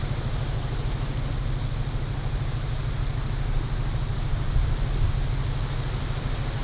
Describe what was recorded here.
Sound of the waves, Small fishing village, In front of the temple, Facing the sea